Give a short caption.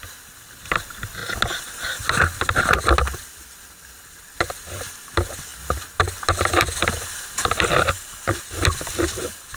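Dive boat under way through choppy sea: an irregular run of knocks, thumps and splashy bursts as the hull meets the waves, with wind and water rushing past.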